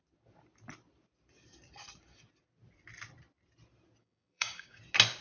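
Plastic back cover of a Texas Instruments BA II Plus calculator being handled and fitted onto the body: a few faint plastic rattles and scrapes, then two sharper clicks close together near the end as the cover's clips snap into place.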